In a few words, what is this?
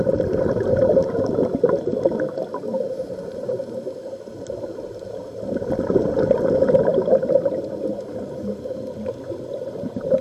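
scuba bubbles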